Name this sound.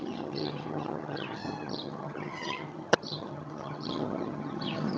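birds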